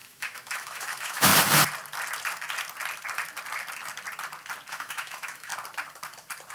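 Audience applauding, many hands clapping, with a brief loud thump about one and a half seconds in.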